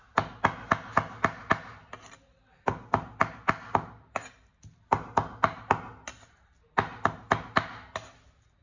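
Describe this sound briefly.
Cleaver chopping raw beef into mince on a wooden cutting board.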